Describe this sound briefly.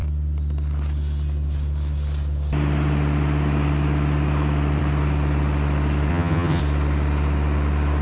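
Kubota KX121-3 mini excavator's diesel engine running steadily as the machine lifts a heavy timber rafter on a jib boom.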